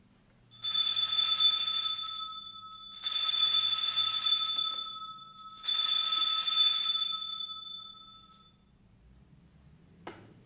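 Altar bells (sanctus bells) rung three times, each a shaken peal of about two seconds that fades out, marking the elevation of the chalice at the consecration.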